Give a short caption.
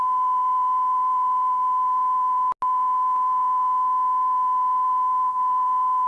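Steady single-pitch test tone recorded on a VHS tape's audio track.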